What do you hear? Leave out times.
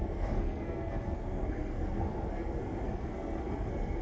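Docklands Light Railway train running, heard from inside its front car: a steady rumble of wheels on rail.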